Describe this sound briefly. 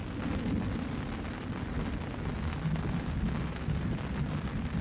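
Strong storm wind gusting against the microphone: a loud, low rushing rumble that swells and eases in gusts.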